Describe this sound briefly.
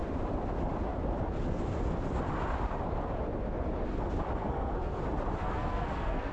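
Steady city street noise of traffic in a rainstorm, with wind buffeting the microphone in a constant low rumble.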